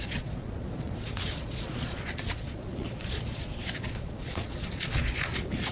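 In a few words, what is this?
crochet hook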